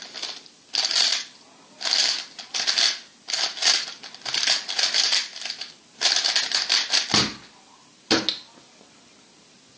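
MoYu RS3 M 2020 3x3 speedcube turned at speed during a solve: bursts of rapid plastic clicking from the layer turns, with brief pauses between groups of moves. About seven and a half seconds in come two heavier thumps as the solve ends on the timer mat.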